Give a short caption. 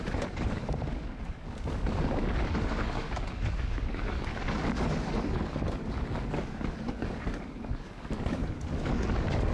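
Mountain bike ridden fast down a bike-park trail: wind buffeting the microphone over a steady low rumble of tyres on dirt and rock, with frequent knocks and rattles from the bike over rough ground.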